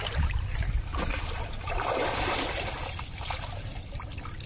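Pond water trickling and dripping as someone wades in the shallows and lifts a line out of the water, with a few soft splashes about one and two seconds in.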